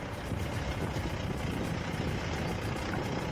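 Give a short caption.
Steady, loud roar of a waterfall's rushing, falling water.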